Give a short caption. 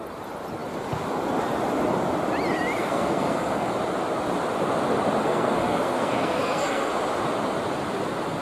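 Surf washing onto a sandy beach.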